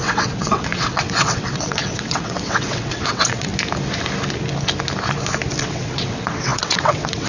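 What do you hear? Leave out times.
Chihuahua chewing chicken off a plate up close: quick, irregular smacking and crunching clicks, over a steady low hum.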